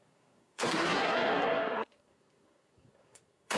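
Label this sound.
rifle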